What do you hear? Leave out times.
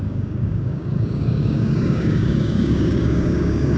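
A vehicle on the move in traffic.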